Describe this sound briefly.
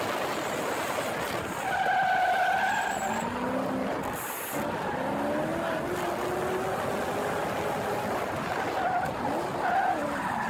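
Drift car at full throttle, its engine revving up in repeated rising sweeps as it goes through the gears, with the tyres squealing as it slides through the corners.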